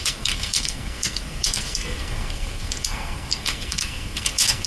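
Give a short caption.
Typing on a computer keyboard: quiet, irregular keystrokes entering figures.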